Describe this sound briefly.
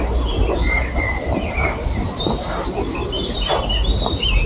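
Several songbirds chirping and singing in a forest, many short high calls overlapping.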